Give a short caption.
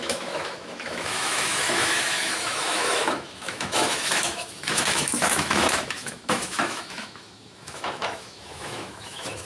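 A plastic squeegee card rubbing and scraping over self-adhesive vinyl sticker as it is pressed onto a counter, in runs of strokes with short pauses, along with handling of the stiff sheet.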